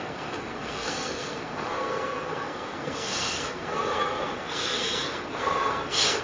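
A person slurping ramen noodles, with four short hissing draws of air spread across a few seconds.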